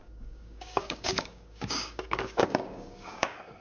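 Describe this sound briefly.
Rummaging through a cardboard box of parts: irregular clicks, knocks and rustling as items are shifted and a coolant temperature sensor in a length of rubber hose is pulled out and handled.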